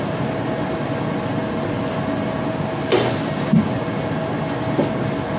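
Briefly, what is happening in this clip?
A steady room hum with one constant tone, broken by four sharp knocks from magic props being handled on a table.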